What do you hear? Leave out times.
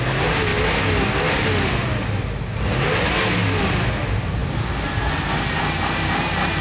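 Engines of American cars in a slow-moving convoy, revving several times, the pitch rising and falling as they pass at a crawl.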